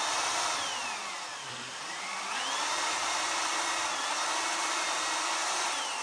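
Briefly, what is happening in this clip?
Corded electric drill boring a 1/4-inch pilot hole into a wooden bench frame.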